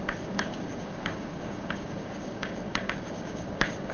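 Chalk writing on a chalkboard: faint, irregular taps and short scrapes as the chalk forms letters.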